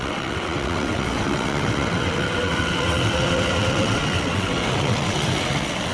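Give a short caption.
London Overground Class 710 electric multiple unit pulling out of the platform, with wheels running on the rails and a steady high whine.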